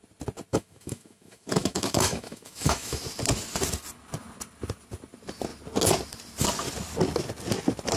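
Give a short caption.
Stiff clear plastic blister pack being handled and worked open by hand: irregular crinkling, clicks and snaps of plastic with short gaps between.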